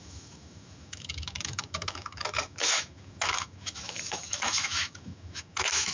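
Scissors snipping through cardstock: a run of short clicking cuts starting about a second in, with two louder snips about halfway through, then a louder stretch of paper handling near the end.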